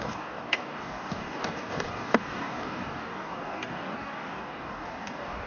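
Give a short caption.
Steady rush of wind through the forest.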